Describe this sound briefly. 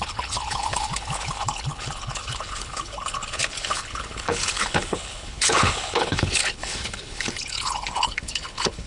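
A drink being poured into a cup, with small clicks and knocks from handling the bottle and cups.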